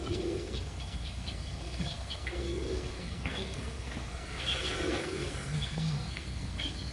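A dove cooing faintly, three low calls about two and a half seconds apart, with small birds chirping now and then.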